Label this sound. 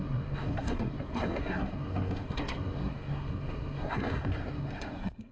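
wind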